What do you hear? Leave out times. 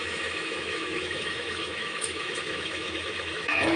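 Tomato-onion-free masala gravy with boiled potato gently sizzling and bubbling in an open aluminium pressure cooker, a steady hiss.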